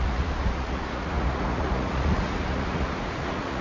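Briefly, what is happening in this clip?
Ocean surf breaking and washing on the shore, a steady rushing noise.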